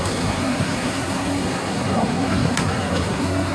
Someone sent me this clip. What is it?
Soundscapes > Urban
Almazora Skate Park
Children playing and skating in Almazora, Castellón.
skate, field-recording, ambience